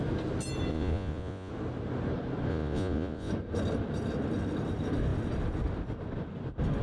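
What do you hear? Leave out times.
PCC streetcar rolling past on street track, with a steady rumble of wheels and motors.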